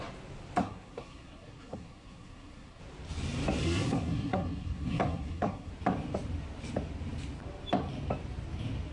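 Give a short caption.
Butcher's cleaver chopping goat meat on a wooden stump block: a dozen or so sharp chops at an uneven pace, some in quick pairs.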